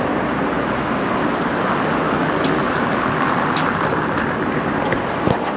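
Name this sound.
road traffic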